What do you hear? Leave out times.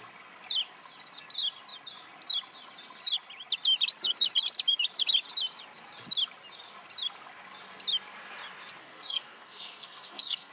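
Lombok yellow white-eyes (kecial kuning) calling.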